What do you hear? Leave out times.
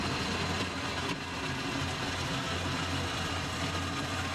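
Old horizontal metal-cutting band saw running steadily with a constant motor hum as it cuts through steel exhaust pipe.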